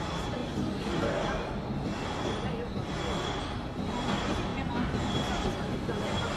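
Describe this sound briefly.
Automatic 12-nozzle candle wax filling machine running, its mesh conveyor carrying empty glass cups toward the filling pumps: a steady mechanical hum with a faint high whine that comes and goes.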